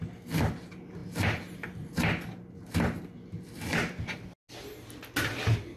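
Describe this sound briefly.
Kitchen knife chopping an onion on a plastic cutting board.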